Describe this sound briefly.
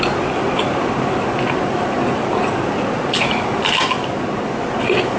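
Close-miked eating: crisp crunching bites of raw cucumber and chewing, a string of irregular sharp crunches, loudest a few times, over a steady low room background.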